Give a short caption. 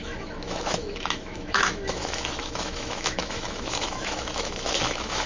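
Trading cards and their plastic sleeves being handled: light crinkling and scraping with scattered clicks.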